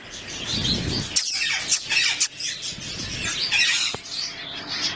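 Many caged parrots and small birds squawking and chirping at once, calls overlapping, with a short knock near the end.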